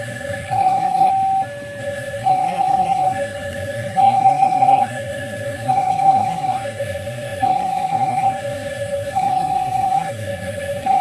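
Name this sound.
level crossing alarm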